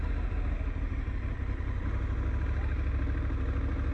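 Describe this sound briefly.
Honda Africa Twin motorcycle engine running steadily at an even low pitch.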